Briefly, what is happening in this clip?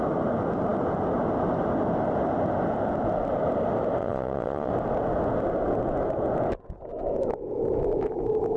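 Rushing water of a rocky mountain stream pouring over boulders, a steady loud rush.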